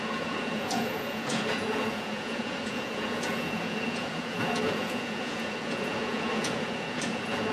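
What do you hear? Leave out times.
KiHa 11 diesel railcar running along the line, heard from inside the car: steady running noise with occasional sharp clicks from the wheels over the rails.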